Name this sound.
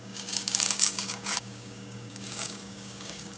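knife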